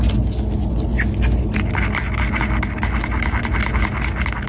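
Primer and thinners being stirred in a small glass cup: from about two seconds in, a rapid run of scraping clicks of the stirring rod against the glass, over a steady low background rumble.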